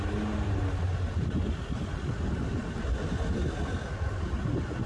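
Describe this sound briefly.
Street traffic with wind rumbling on the microphone.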